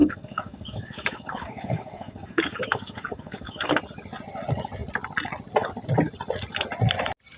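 Spinning fishing reel being cranked in irregular clicks while a fish is played, with water sloshing against a wooden canoe hull. A steady high whine runs underneath and cuts off suddenly near the end.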